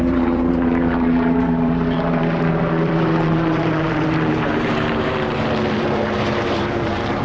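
Loud engine drone of an aircraft passing overhead, its pitch falling slowly as it goes by and easing off near the end.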